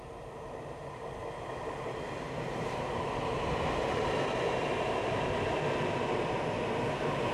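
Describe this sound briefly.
Taiwan Railways EMU800 electric multiple unit pulling into the platform: a rising rush of wheel and motor noise as the cars pass close by.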